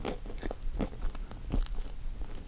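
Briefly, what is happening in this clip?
Close-miked eating of chocolate-coated marshmallow sweets: bites and chewing, full of short wet clicks and small crackles, with no talk.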